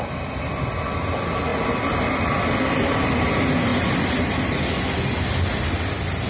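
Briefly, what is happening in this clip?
Intermodal freight train, hauled by two electric locomotives with a Siemens Vectron among them, approaching and passing at speed.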